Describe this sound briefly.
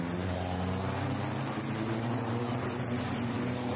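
Diesel racing pickup trucks' engines running hard as the trucks pass through a corner one after another, their engine note wavering up and down.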